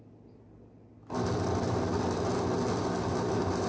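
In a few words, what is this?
blender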